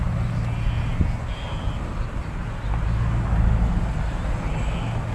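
Diesel engine of a low-bed truck running at low revs as it reverses slowly with an excavator on its trailer, a steady low rumble that swells briefly about three and a half seconds in.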